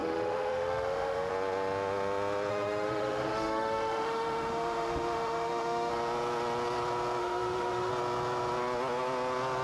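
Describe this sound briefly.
Two-stroke engine of a Dadalt MR 60 minibike under way, its pitch climbing as it accelerates.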